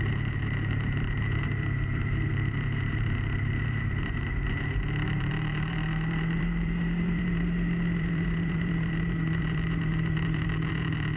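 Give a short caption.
Motorcycle engine running under way, with a steady high whine and a constant rush of wind.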